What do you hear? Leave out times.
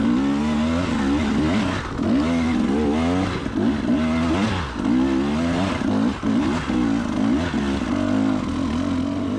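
Enduro dirt bike engine revving up and down over and over as it is worked under load on a rocky climb.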